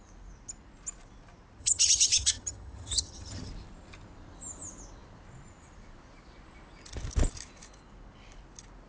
Soundscapes > Nature
Eurasian Blue Tit Call and Wing Sounds
Eurasian blue tit (Cyanistes caeruleus) calls and flies around the microphone. The call can be heard first and then the wings of the bird. Recorded with an unattended setup: Zoom H1essential and clippy mic.